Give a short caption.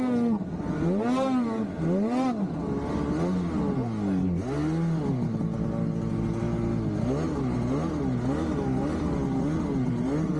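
Polaris RMK Khaos snowmobile's two-stroke engine being ridden hard.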